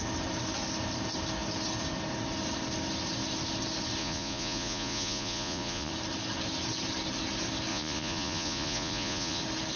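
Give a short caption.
CNC vertical turning lathe cutting a large metal ring under flood coolant: a steady machine hum with the hiss and splash of coolant and flying chips.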